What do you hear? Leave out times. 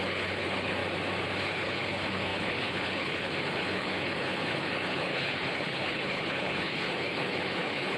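Indian Railways CSM-904 track tamping machine running: a steady, unbroken engine and machinery drone.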